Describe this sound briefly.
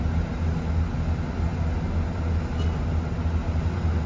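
Cabin noise of a diesel SETC AC sleeper bus cruising at highway speed, heard from the front of the bus: a loud, steady low engine and road drone.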